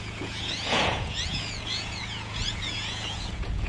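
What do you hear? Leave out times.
Electric RC short-course trucks racing: their brushless motors whine up and down in pitch as they accelerate and brake.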